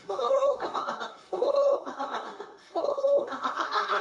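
A person laughing in three long, high-pitched bursts with short breaks for breath between them.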